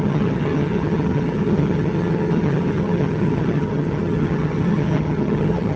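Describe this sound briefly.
Interior running noise of a JR 185 series electric train: a steady rumble of wheels on rail with a few constant humming tones from the train's equipment, its speed holding steady.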